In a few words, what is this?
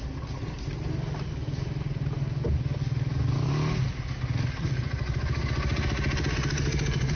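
truck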